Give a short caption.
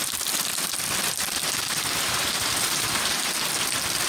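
Heavy rain falling on foliage and puddled ground.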